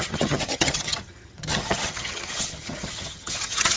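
Brown paper bag and sheets of paper being handled and shuffled, crinkling and rustling in bursts, with a short lull a little over a second in.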